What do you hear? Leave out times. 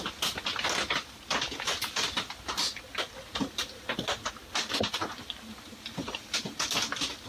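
Rain drumming on the translucent greenhouse panels, an irregular patter of sharp drop taps, some much louder than others.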